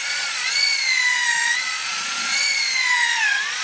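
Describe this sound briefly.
Corded electric drill whining as it bores into a wooden knife handle, its pitch dipping and recovering as the bit loads up in the wood.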